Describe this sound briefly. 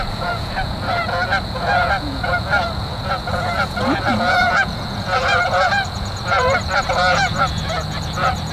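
A flock of Canada geese honking in flight.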